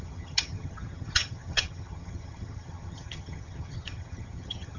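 Plastic clicks and ticks from a Transformers Voyager Bulkhead action figure as its hinged parts are worked by hand: three sharp clicks in the first two seconds, then fainter ticks, over a low steady hum.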